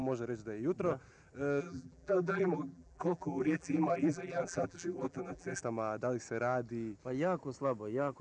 Rijeka, Croatia, Archive - Radio 051 Interview, Taxi
Radio 051 interviews in the streets of Rijeka in 1994.
Interviews was recorded and conducted by Goggy Walker, cassette tape was digitising by Robert Merlak. Editing and location input by Damir Kustić.